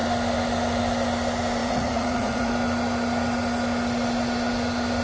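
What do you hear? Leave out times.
Bauer 20V cordless heat gun blowing steadily with a constant hum, held on a solder-seal heat-shrink connector while its solder melts.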